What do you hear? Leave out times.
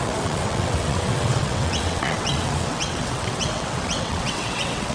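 Birds calling.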